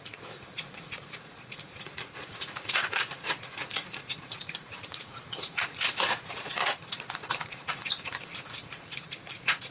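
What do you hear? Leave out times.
Close-up eating sounds: chewing and handling food.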